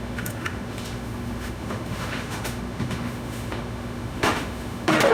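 Light clicks and ticks of a broken duck eggshell being handled over a ceramic bowl. Near the end comes a short, loud rustle-and-knock, preceded by a smaller one.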